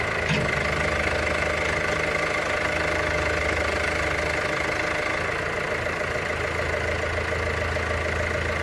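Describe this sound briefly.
John Deere 310D backhoe's four-cylinder diesel engine idling steadily.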